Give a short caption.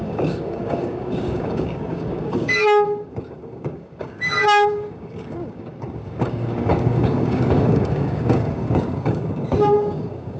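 Steam locomotive whistle sounding three short blasts, the last one shortest, over the steady rumble and clatter of the train running.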